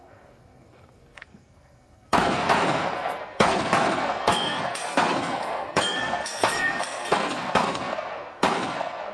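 Springfield XD-9 9mm semi-automatic pistol fired in a rapid string of about a dozen shots over some six seconds. The shots come in quick pairs and short clusters with brief pauses between, each followed by a short echo.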